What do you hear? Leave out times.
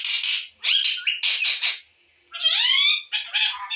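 Rose-ringed parakeet calling in a string of loud bursts, some rapid pulsed squawks and some gliding, pitched notes.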